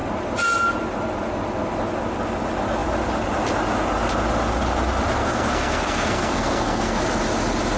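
A small shunting locomotive moving slowly along yard track with a goods van, giving a steady rumble that builds through the middle. About half a second in there is one sharp metallic clank with a brief ring, and a couple of faint clicks follow later.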